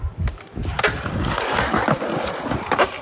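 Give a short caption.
Skateboard wheels rolling on concrete, with sharp clacks of the board hitting the concrete manual pad as nose manuals are tried.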